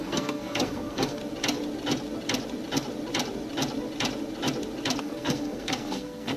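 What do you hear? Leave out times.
Domestic sewing machine sewing slowly with a small zigzag stitch.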